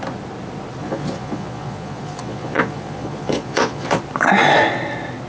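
Small metal lock parts handled by fingers while a Sargent lock cylinder is taken apart: a few sharp, separate clicks, then a short, louder metallic clatter with a faint ring near the end.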